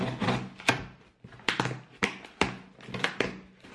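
Cardboard box being opened: scissors slicing along the packing tape, then the flaps pulled back and paper packing rustling, with a run of sharp knocks and scrapes of cardboard.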